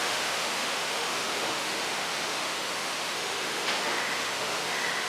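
Steady hiss of room and recording noise, with one faint tap of chalk on a blackboard about three and a half seconds in and a faint, thin chalk squeak shortly after.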